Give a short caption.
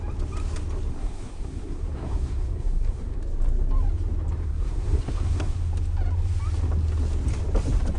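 Jeep Wrangler TJ with the 4.0-litre straight-six driving over a rough trail: a low, continuous engine and tyre rumble with scattered knocks and rattles from the bumps.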